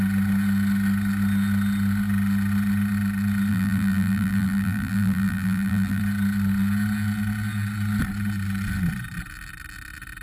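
Tricopter's motors and propellers humming steadily in flight. Shortly after a knock about eight seconds in, the hum slides down in pitch and stops about nine seconds in as the craft comes down onto the snow.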